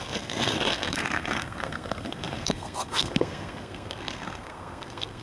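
Rustling with scattered clicks and knocks of someone rummaging through objects by hand, the sharpest click a little under three seconds in.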